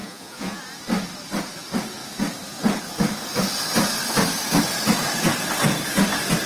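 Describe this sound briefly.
BR Standard Class 5 4-6-0 steam locomotive No. 73096 pulling away, its exhaust chuffs quickening as it gathers speed, with steam hissing at the cylinders. The beats fade into a steady hiss as it draws off.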